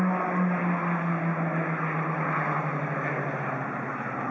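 Piaggio P180 Avanti's twin Pratt & Whitney PT6A turboprops with pusher propellers, rolling out on the runway after landing. A loud propeller drone over a rushing engine noise, the drone falling steadily in pitch and fading slightly near the end.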